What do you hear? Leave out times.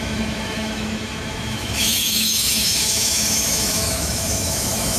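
Intermodal container freight train's loaded wagons rolling past close by: a continuous rumble and clatter of wheels on rail.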